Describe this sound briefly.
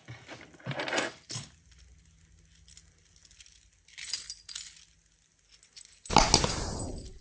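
Metal ring sizer set, a bunch of steel gauge rings on a wire hoop, jangling and clinking as it is handled.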